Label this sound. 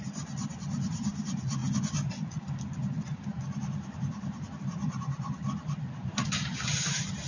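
pen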